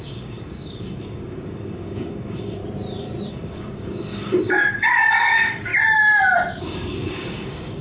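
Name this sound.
rooster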